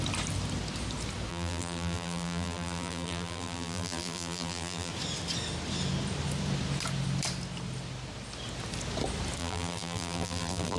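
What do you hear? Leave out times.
Small knife clicks and knocks as raw chicken pieces are cut up by hand over a plastic bowl, over a steady outdoor hiss and a low hum that comes and goes.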